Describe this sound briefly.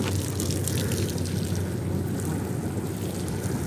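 A steady low mechanical hum, like a motor or engine running evenly, with an even hiss over it.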